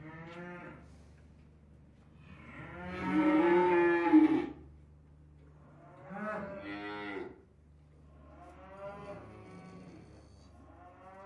Court-St.-Étienne, Belgique - Cow crisis
Veals are separated from cows. This makes a mega cow crisis. A veal is crying so much that it losts voice. This makes a monstruous bear sound, grouar ! Thanks to Didier Ryckbosch welcoming me in the farm.